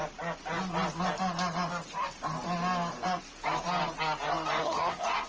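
A small flock of domestic geese honking, many short calls from several birds overlapping with hardly a break.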